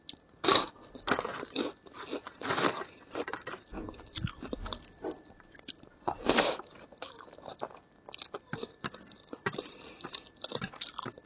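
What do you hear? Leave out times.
Close-miked chewing of a mouthful of rice mixed with crumbled papad, with irregular crisp crunches, a few much louder than the rest.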